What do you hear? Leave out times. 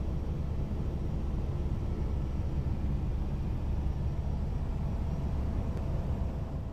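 Helicopter cabin noise in flight: a steady, loud, low rotor-and-engine drone with a faint high whine.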